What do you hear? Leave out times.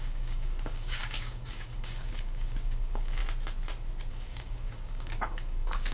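Pages of a glossy photobook being turned and handled by hand: paper rustling with short flicks and slides, several bunched together as each page goes over. A steady low hum runs underneath.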